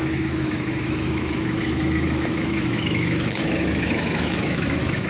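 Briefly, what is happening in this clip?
A motor vehicle's engine idling steadily, with a constant low hum. A few short clicks are heard over it.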